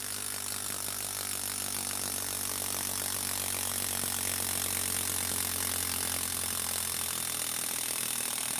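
Bosch PS41 12V Max impact driver hammering steadily in reverse, a rapid rattle of impacts over the motor's whine, as it backs a long TimberLOK screw out of hardwood.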